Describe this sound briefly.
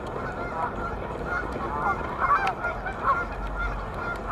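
A flock of geese honking continuously, many short calls overlapping one another.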